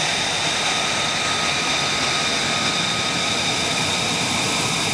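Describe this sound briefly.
F-35 Lightning II's F135 turbofan running steadily: a jet whine of several high, level tones over a rushing hiss.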